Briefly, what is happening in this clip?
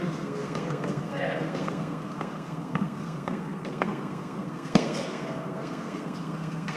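Eton Fives rally.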